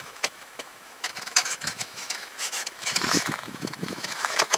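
Wooden beehive being opened by hand: the OSB cover board lifted off and the hive parts handled, giving scattered clicks, knocks and scraping of wood. The clicks are thickest in the second half.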